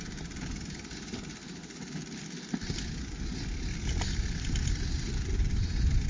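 YT Capra mountain bike rolling over rocky singletrack: the tyres crunch on loose stones, with a few scattered ticks and rattles from the bike. A low wind rumble on the microphone swells from about two and a half seconds in and grows louder toward the end.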